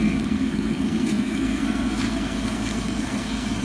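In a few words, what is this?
car engine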